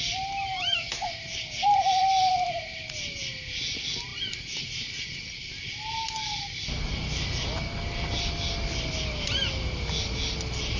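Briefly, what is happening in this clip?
Night chorus of frogs and insects: a steady high trill with pulsing calls above it, and now and then lower calls that slide down in pitch.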